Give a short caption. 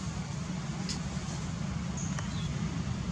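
Steady low rumble of outdoor background noise, with a few sharp crackles like dry leaves being disturbed.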